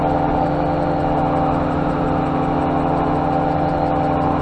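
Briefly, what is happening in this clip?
Rotax 503 two-stroke, two-cylinder engine of a gyroplane running at a steady cruise setting in flight, with its pusher propeller, heard close up. Wind buffets the microphone.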